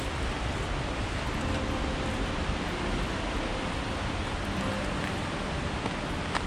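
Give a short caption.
Steady rush of river water pouring over the rocky, stair-stepped Norden Chute, an even noise with no pauses.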